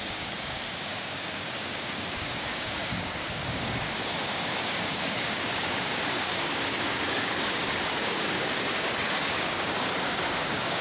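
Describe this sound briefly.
Mountain creek rushing over rocks and small cascades.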